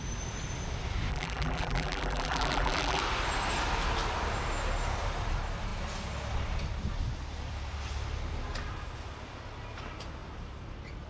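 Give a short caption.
City traffic and wind rumbling on the microphone of a bicycle moving through street traffic.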